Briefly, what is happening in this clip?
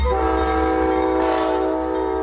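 Amtrak train led by two GE Genesis P42 diesel locomotives passing close by, sounding its multi-note horn in three long blasts.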